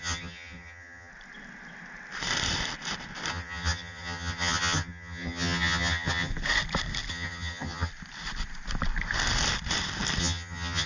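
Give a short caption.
Spinning reel being cranked in several stretches, retrieving line, with a scratchy clicking whir.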